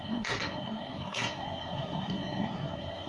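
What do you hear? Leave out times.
Irregular sharp clicks and taps of small hard objects being handled, batteries fiddled with by hand.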